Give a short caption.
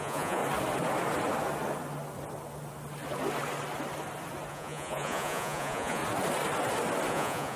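Ocean waves breaking and washing up a beach.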